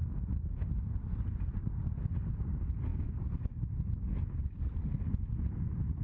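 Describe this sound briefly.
Wind buffeting the microphone of a camera on an OK Dinghy's deck, with sea water rushing and splashing along the hull as it sails through choppy waves.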